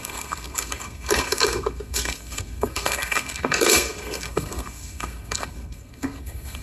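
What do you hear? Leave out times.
Paper pages of a handmade junk journal rustling and crinkling as they are opened and turned by hand, in several short bursts.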